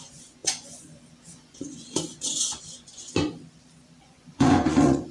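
Hands handling a ball of soft biscuit dough in a stainless steel mixing bowl and lifting it out onto the counter: light scrapes and knocks against the bowl, with a louder thump near the end.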